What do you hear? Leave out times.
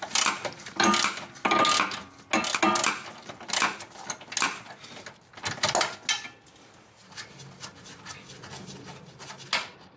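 Metal tools and parts clinking and rattling.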